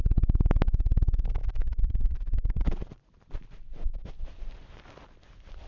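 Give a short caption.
Hands beating rapidly and steadily against the foam-covered ears of a binaural microphone: the 'helicopter' ASMR trigger, a loud, fast, even thumping.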